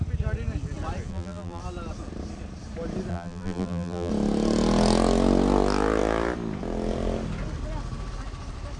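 Royal Enfield single-cylinder motorcycles idling close by with a regular thud, under people talking. A vehicle passing on the road grows louder between about four and six and a half seconds in, then drops away suddenly.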